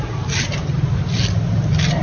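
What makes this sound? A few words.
knife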